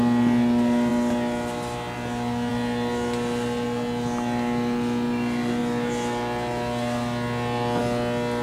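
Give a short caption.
Steady electrical hum of ship's engine-room equipment by the switchboard: a low, even drone made of several constant tones, swelling and fading a little but never stopping.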